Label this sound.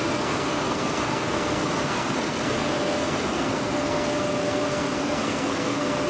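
electric locomotive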